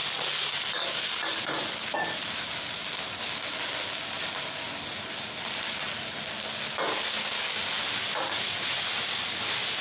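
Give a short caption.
Food sizzling in a wok over a high-heat propane burner, with a metal wok spatula scraping and clacking against the wok in irregular strokes as the food is stir-fried.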